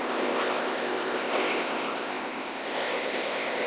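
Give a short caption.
Heavy surf breaking and washing over a rocky shore.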